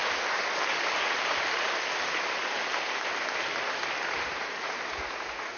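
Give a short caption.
Audience of children and adults clapping in a school gym.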